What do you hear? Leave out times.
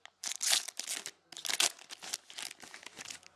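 Foil wrapper of a Topps football trading-card pack being torn open and crinkled by hand.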